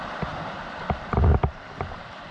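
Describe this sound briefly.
Wind buffeting the microphone over surf washing against the rocks, with a few sharp clicks.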